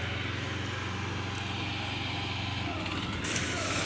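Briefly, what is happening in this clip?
Fire hose spraying a jet of water in a steady hiss, over the steady low hum of a fire engine's pump running.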